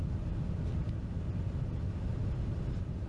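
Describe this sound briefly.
Steady low rumble of a vehicle engine idling, heard from inside the cabin.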